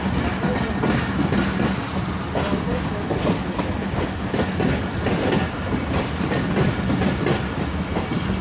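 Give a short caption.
Pakistan Express passenger coaches rolling out of the station at low speed, their steel wheels clicking over rail joints over a steady rumble.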